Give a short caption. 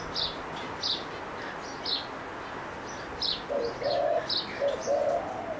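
Backyard birds calling out of sight.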